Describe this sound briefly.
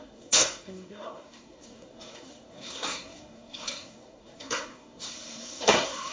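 Crockery and metal clinking and knocking as plates, a cast-metal trivet and a pan are handled and set down on a granite worktop: about eight separate knocks.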